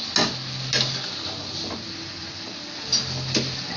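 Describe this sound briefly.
Metal spatula clinking and scraping against a steel karai while stirring mustard greens frying in oil, over a steady sizzle.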